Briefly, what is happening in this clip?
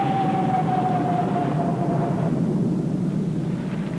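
Jet aircraft passing.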